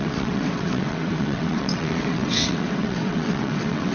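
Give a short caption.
Woodless charcoal pencil scratching softly on paper in short drawing strokes, over a steady low hum.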